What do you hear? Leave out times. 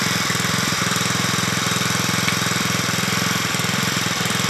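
A small engine running steadily at a constant speed without pause, the kind of power unit that drives the hydraulic pump of a conductor compression press.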